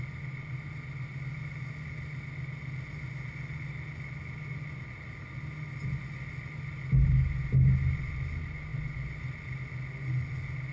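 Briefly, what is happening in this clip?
Wind buffeting an outdoor camera microphone.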